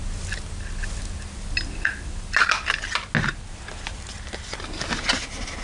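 Handheld circle punch snapping through a strip of patterned paper: a few sharp clicks about one and a half to three seconds in, the last one a duller knock.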